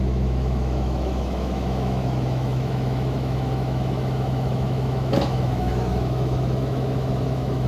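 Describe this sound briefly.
JCB 16C-1 mini excavator's diesel engine running steadily while the machine slews and moves its arm.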